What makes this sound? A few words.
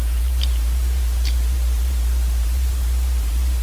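spoon and cup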